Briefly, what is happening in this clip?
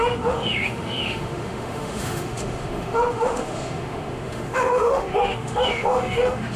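A dog panting steadily.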